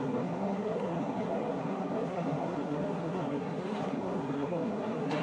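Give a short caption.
Pellet grill's combustion fan running with a steady hum while the grill is up to heat.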